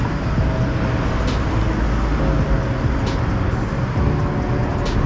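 Steady road traffic from a busy avenue: a low rumble of passing cars, with a faint sharp tick about every two seconds.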